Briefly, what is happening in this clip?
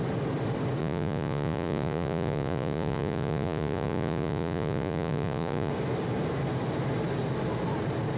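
Embraer 175's twin turbofan engines heard from inside the cabin during the takeoff roll.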